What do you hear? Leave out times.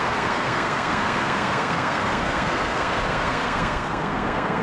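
Heavy rain falling in a steady, even hiss.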